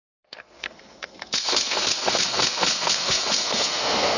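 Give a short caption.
Olympic Arms 9mm AR-15 carbine fired rapidly in semi-automatic.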